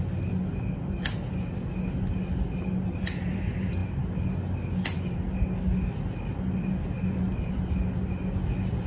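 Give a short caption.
Corn cob pipe being lit with a lighter and puffed on.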